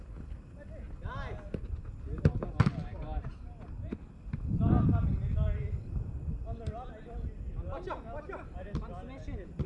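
Players shouting to each other across an artificial-turf five-a-side pitch, in short scattered calls with the loudest about halfway through. Two sharp knocks come close together about two and a half seconds in, typical of the ball being struck.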